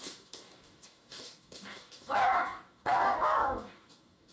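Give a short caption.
Small poodle barking at a dancing plush chicken toy.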